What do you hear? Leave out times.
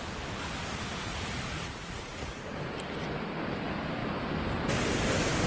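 Ocean surf breaking, a steady rushing, mixed with wind on the microphone.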